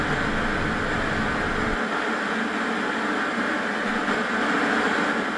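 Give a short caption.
A loud, steady rushing noise with no distinct tone or beat.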